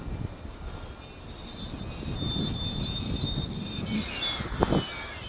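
High whine of an electric RC airplane's motor and propeller on a 5S LiPo pack as the plane flies past: the tone swells from about a second in, then drops in pitch as it passes and fades near the end. Under it runs a low rumble of wind on the microphone, with a short knock about four and a half seconds in.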